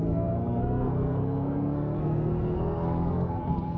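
2020 Dodge Charger SRT Hellcat's supercharged V8 accelerating hard, heard from inside the cabin with the windows up. The engine note and the supercharger's high whine rise steadily in pitch, the whine made louder by a newly fitted cold air intake.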